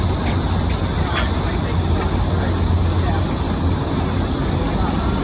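Steady outdoor city ambience: a constant low rumble of traffic with faint voices of people around.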